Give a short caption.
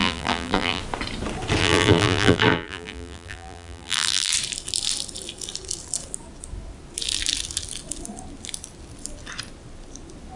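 Biting into and chewing crisp, flaky baked puff-pastry cheese twists: crackly crunching.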